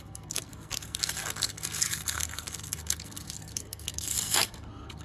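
Foil trading-card pack wrappers crinkling and rustling as they are handled, with a couple of sharper crackles near the end.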